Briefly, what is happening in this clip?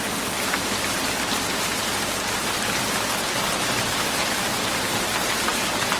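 Steady rain falling, an even hiss with a few faint drop ticks scattered through it.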